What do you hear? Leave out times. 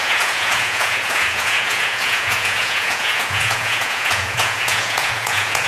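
Audience applause in a lecture hall.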